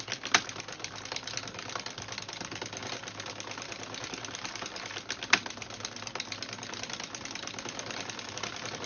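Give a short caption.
Addi Express circular knitting machine being hand-cranked: its plastic needles and cam ring clatter steadily as they knit faux-fur yarn.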